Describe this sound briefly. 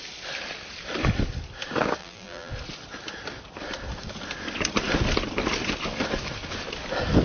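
Mountain bike riding a dirt trail: tyres rolling over packed dirt and dry leaves, with rattles and knocks from the bike over roots and bumps, several of them loud.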